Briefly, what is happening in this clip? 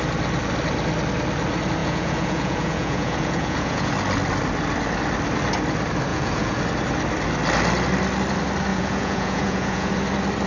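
Cat D6 dozer's Caterpillar 3306 six-cylinder diesel engine running steadily.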